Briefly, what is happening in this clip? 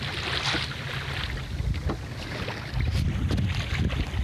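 Wind buffeting the microphone in low rumbling gusts over the hiss and splash of water rushing along the hull of a small sailboat under way.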